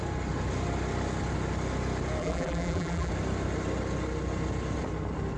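Motorcycle running at road speed, its engine mixed with wind rumble on the microphone in a steady, unbroken roar.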